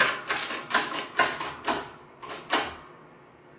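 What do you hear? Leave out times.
Hydraulic bottle-jack shop press being hand-pumped under high load as it stamps sheet steel between 3D-printed dies.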